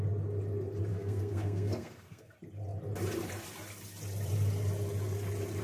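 IFB top-loading washing machine in its wash stage, its motor humming as it churns a thick blanket in sloshing water. The churning stops briefly about halfway through, then starts again, and from then on the side spray jet adds a hiss of spraying water.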